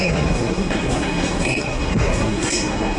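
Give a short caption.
Factory floor background: a steady machine hum with irregular knocks and clatters.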